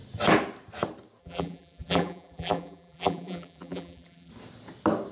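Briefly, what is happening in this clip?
Kitchen knife slicing raw potato on a plastic cutting board.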